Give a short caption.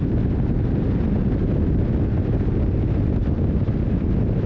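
Wind buffeting a GoPro Hero 10 action camera's microphone on a moving BMW R 1150 R motorcycle: a steady low rush, with the bike's boxer-twin engine running underneath.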